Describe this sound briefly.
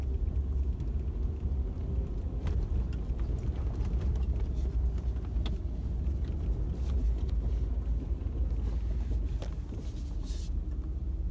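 A 2001 Dodge Dakota crew-cab pickup being driven, heard from inside the cab.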